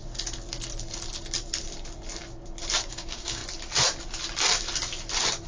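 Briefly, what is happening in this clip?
Foil wrapper of a trading-card pack crinkling and tearing as it is ripped open by hand.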